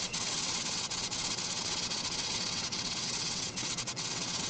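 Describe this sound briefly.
Steady hum and hiss of a computer room's machinery: reel-to-reel tape drives and cooling fans running without letup.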